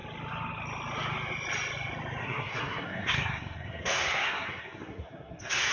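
Steady low hum of a rotary sand dryer's machinery, which stops about three and a half seconds in. Three loud bursts of hiss follow.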